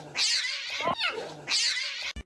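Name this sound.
cat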